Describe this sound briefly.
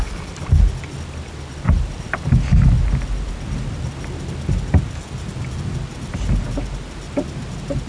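Plastic kayak hull knocked and bumped as the paddler shifts and handles the paddle: irregular short thumps, about a dozen.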